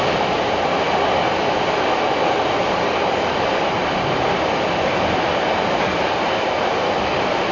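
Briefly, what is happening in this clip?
Moscow metro train running at speed, heard from inside a car: a steady rumble and hiss of wheels on rail and running gear in the tunnel.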